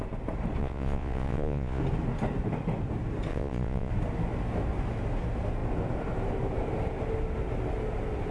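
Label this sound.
train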